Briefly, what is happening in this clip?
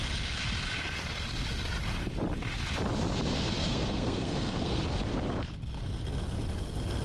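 Wind buffeting the microphone over the hiss and scrape of Fels V7 Carbon 76 mm skis carving on groomed snow.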